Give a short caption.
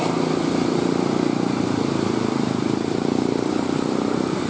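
Passing road traffic: a tour bus's engine and several motorcycles and scooters going by close, running steadily.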